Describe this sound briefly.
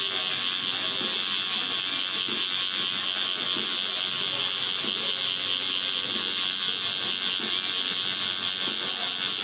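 Tattoo machine buzzing steadily while needling colour into the skin of a forearm.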